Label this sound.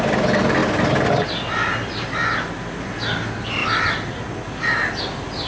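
crow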